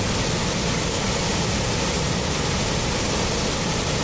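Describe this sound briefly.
Waterfall in heavy flood, with large volumes of river water pouring over rock ledges in a loud, steady rush.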